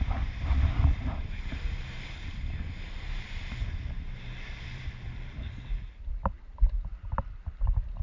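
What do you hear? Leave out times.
Wind buffeting an action camera's microphone and water rushing past the hull of a rigid inflatable boat running at speed, with a deep rumble.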